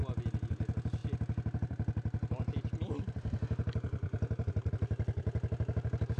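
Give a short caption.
A motorbike engine running steadily, with voices at times.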